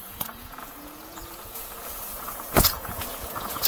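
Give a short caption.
An e-bike jolting over bumps: several sharp knocks and rattles over a light steady rolling hiss.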